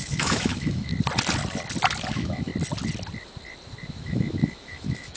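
Hooked traíra (wolf fish) thrashing and splashing in shallow water at the bank as it is landed by hand: a run of quick, irregular splashes for the first three seconds or so, then one more about four and a half seconds in.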